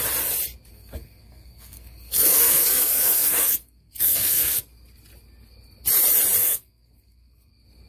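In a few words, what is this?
aerosol spray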